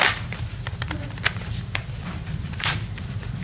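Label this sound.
handling noise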